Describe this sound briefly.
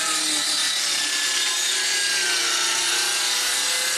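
Cordless circular saw cutting across a hefty rough-cut wooden plank, the blade running steadily under load with its whine wavering slightly in pitch as it works through the wood.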